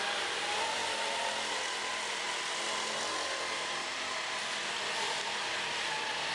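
A motor running steadily: a loud hissing rush with a faint whine that holds one pitch.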